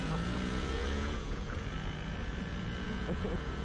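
Engine of a geared Vespa scooter revving up as it accelerates, its pitch rising over the first second or so, then running on under load with road noise.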